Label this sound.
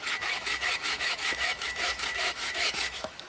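bow saw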